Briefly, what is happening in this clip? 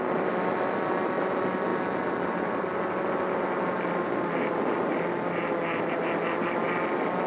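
Multirotor drone's electric motors and propellers whirring, heard from its on-board camera, with a stack of tones wavering up and down as the motors change speed. It is climbing with a maximum payload of dual batteries.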